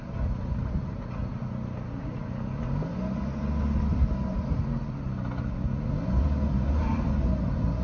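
Microvan engine running at low speed, its pitch rising and falling as the van creeps forward. A deeper low rumble grows stronger about three and a half seconds in.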